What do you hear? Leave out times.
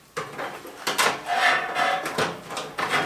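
Metal clattering and scraping as a part is worked into place on a sheet-metal box mounted on a steel frame, in two bouts.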